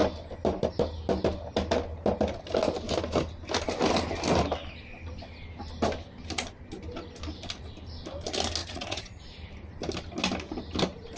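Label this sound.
plastic packaging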